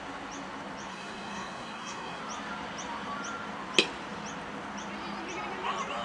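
Cricket bat striking the ball once, a single sharp crack about four seconds in, over a high chirp that repeats about three times a second.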